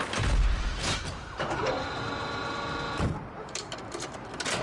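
A moving truck's roll-up rear door rattling down with a heavy rumble, followed by a steady mechanical whir, a sharp knock about three seconds in, and a few clicks.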